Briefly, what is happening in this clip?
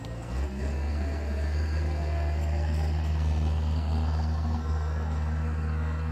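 Compact loader's engine running steadily as the machine drives across a field, a strong low hum.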